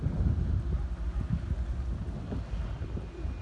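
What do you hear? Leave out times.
Wind buffeting the microphone.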